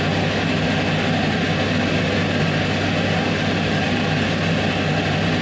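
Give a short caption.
Steady background hiss with a low hum underneath, unchanging throughout, with no distinct sound events.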